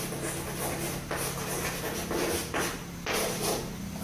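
Chalk writing on a chalkboard: faint scratching strokes with a few sharper taps, the loudest about three seconds in.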